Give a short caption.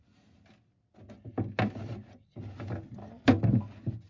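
Wooden gerbil-cage furniture, a wooden ladder and carved wooden hides, being shifted and set down in wood-shaving bedding: irregular knocks and rubbing of wood on wood and glass.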